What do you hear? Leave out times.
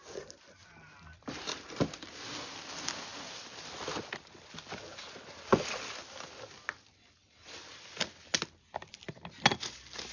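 Bubble wrap and cardboard packaging crinkling and rustling while being handled and pulled open, with frequent sharp crackles and small knocks all through.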